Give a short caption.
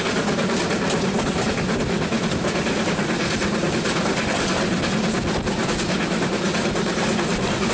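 Steam locomotive 76084, a BR Standard Class 4MT 2-6-0, working hard, its rapid exhaust beats and the carriage wheels on the rails heard through an open carriage window.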